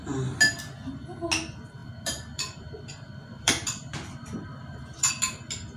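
Metal spoon and fork clinking against a plate and a small bowl of stew while eating: scattered sharp clinks, roughly one a second, some ringing briefly.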